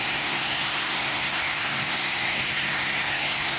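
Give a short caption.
A TM13G cleaning machine's engine runs steadily.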